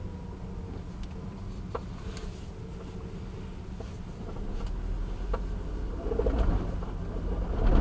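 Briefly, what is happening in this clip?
Car driving in city traffic.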